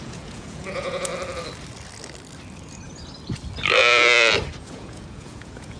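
Zwartbles lambs bleating twice: a softer bleat about a second in, then a loud, wavering bleat about four seconds in.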